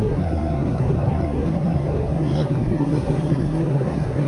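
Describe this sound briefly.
Steady drone inside an airliner's passenger cabin: engine and airflow noise with a strong, constant low hum.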